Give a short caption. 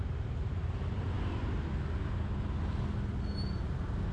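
Steady, loud rumble of vehicle and road noise from travelling along a busy road in traffic, heaviest in the low end.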